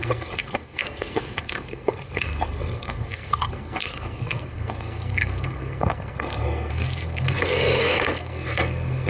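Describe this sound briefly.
Close-miked eating sounds: a person chewing and biting mouthfuls of rice and leafy greens, with frequent crunches and many quick mouth clicks.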